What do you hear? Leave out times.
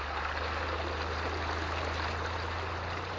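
Off-road SUV tyre rolling through puddles and mud, water splashing and sloshing continuously, over a steady low drone.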